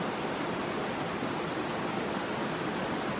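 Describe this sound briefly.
Steady rush of a rocky forest stream flowing.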